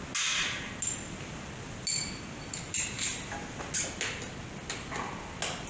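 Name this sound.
air ratchet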